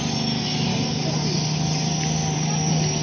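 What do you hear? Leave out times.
Outdoor rural ambience: insects chirping steadily.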